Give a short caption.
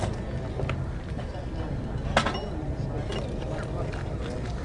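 Open-air market background: a steady low rumble with faint voices, and a few sharp clicks.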